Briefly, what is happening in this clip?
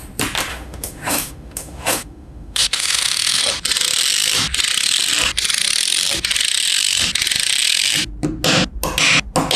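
Small magnetic balls clicking and snapping together as they are handled and pressed into rows.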